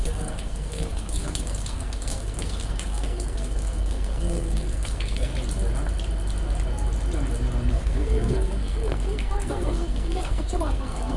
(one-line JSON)
{"title": "Rome, Trastevere - narrow streets", "date": "2014-08-31 11:02:00", "description": "(binaural recording)\nwalking around narrow streets and old tenement in Trastevere district. calm Sunday morning. rustle of water spring, church bells, residents conversations flowing out of the windows, roar of scooter elbowing its way through the streets.", "latitude": "41.89", "longitude": "12.47", "altitude": "29", "timezone": "Europe/Rome"}